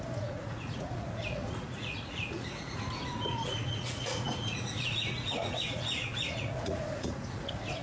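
Birds calling and chirping, with a fast run of chirps in the middle, over a low steady hum. Two sharp clicks stand out, the louder about halfway through.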